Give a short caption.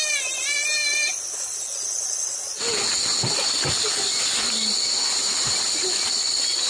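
A cat meowing.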